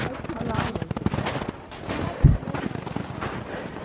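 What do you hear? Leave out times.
Footsteps crunching through snow in an uneven run of crackling steps, with a few louder knocks along the way.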